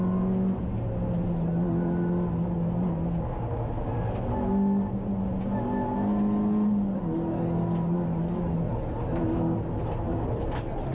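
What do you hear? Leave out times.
Opel Astra GSi rally car's four-cylinder engine heard from inside the cabin, driven hard on a stage. The revs climb and drop repeatedly as the driver works through the gears, over steady road noise and occasional sharp knocks.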